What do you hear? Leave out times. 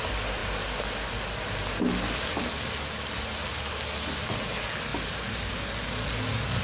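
Chopped fresh fenugreek leaves being stirred with a spatula into chana dal frying in a pressure cooker pot.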